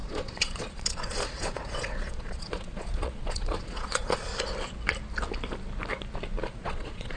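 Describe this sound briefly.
Crunching bites and chewing of crispy deep-fried lotus root patties: a dense run of sharp crunches as the fried crust breaks between the teeth.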